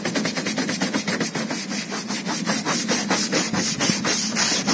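Stiff hand scrub brush scrubbing a camper van's dirty roof in quick back-and-forth strokes, about five a second.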